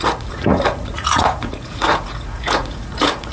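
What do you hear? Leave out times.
Close-miked chewing of boiled octopus: wet, irregular mouth clicks and smacks, a few of them louder than the rest.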